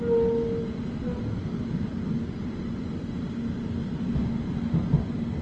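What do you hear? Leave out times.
Steady rumble and low hum of a moving train heard from inside the carriage.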